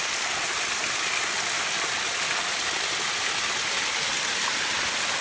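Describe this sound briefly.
Small waterfall pouring over a rock ledge into a shallow pool.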